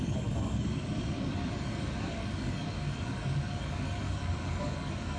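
Steady low rumble of a tourist submarine's machinery, heard from inside the passenger cabin, with a faint even hum above it.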